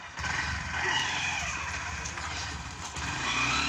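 A small motorcycle engine running steadily, with a low rumble that gets a little louder about three seconds in.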